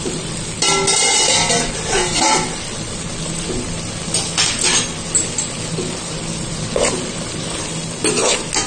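Steel spoon scraping and clinking against a metal pot while stirring and scooping boiled rice to check whether it is cooked, in several separate strokes.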